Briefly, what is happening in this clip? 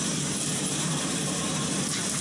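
Excavator engine running steadily under load, driving a hydraulic rotary cutter attachment as it mows grass and weeds, with a steady hiss over the engine.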